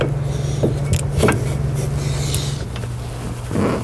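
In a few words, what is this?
wrench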